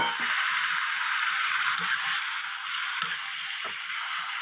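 Radish and oil sizzling steadily in a metal pan as raw chicken pieces are added and mixed in, with a sharp ringing clink just after the start and a few soft knocks later.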